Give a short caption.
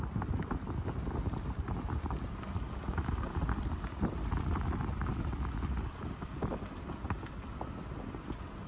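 Wind rushing over a phone microphone held at the open window of a moving car, with the car's road noise underneath.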